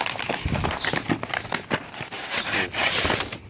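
Crumpled brown kraft packing paper rustling and crinkling as it is pulled out of a cardboard box, with irregular crackles and a few louder scrunches.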